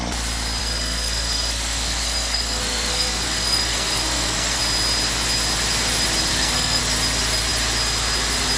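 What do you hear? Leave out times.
Engines of a three-engine barge running steadily on a test run.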